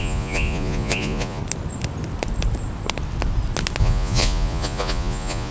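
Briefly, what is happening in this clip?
In wet woodland, sharp irregular taps of water dripping onto leaves and ground, with a small bird chirping in short runs a few times.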